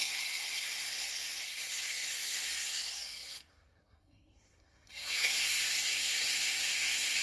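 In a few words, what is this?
cordless drill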